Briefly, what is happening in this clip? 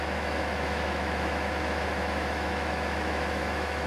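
Steady idling drone of a train standing at the platform: a low hum under several held tones that do not change.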